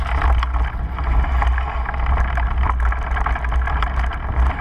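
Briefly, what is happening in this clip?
Wind buffeting the microphone of a camera on a mountain bike coasting downhill, mixed with the rumble of knobby tyres over bumpy grass and the light rattle of the bike. Steady throughout, with small clicks from the bumps.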